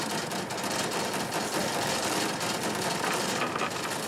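Boat outboard motor idling steadily.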